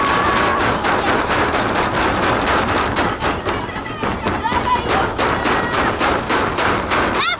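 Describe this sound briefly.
Spectators cheering, shouting and clapping rapidly and loudly for an inline speed skater sprinting on the track.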